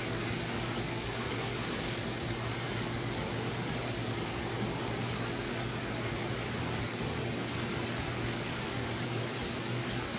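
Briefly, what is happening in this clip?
CNC thermal cutting torch cutting through steel sheet.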